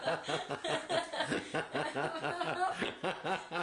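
A young woman laughing in a long run of quick, even pulses.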